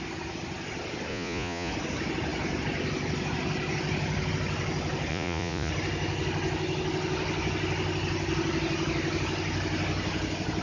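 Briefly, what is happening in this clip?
Industrial engine running steadily.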